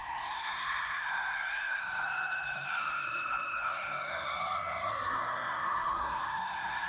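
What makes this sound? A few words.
fire truck siren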